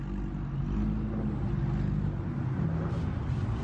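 Porsche 911 GT3's flat-six engine running at low revs as the car rolls slowly past, a steady low engine note.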